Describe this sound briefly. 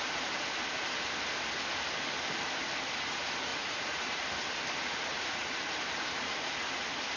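A steady, even hiss, with two faint high steady tones above it; no knock or tap from the kite-making stands out.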